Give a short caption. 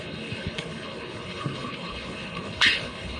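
A kitchen knife clinking against an aluminium colander while green beans are trimmed.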